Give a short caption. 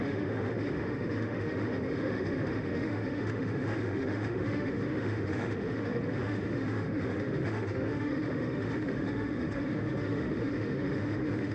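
Steady wind rush and road noise from riding a bicycle on asphalt, heard as low rumbling buffeting on the microphone of a camera moving with the bike. It stays constant, with no distinct events.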